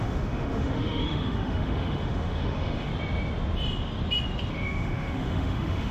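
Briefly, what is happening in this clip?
Steady road traffic rumble, heavy in the low end.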